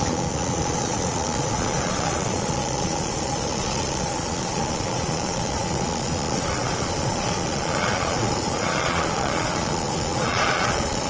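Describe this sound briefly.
Gravity-feed airbrush hissing steadily as it sprays thinned paint.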